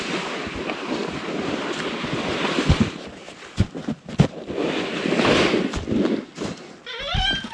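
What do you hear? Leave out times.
Wind rushing over the microphone outdoors, a steady hiss that swells and fades, with a few scattered knocks.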